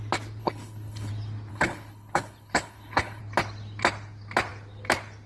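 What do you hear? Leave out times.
Large kitchen knife chopping down through a fish head onto a plastic cutting board.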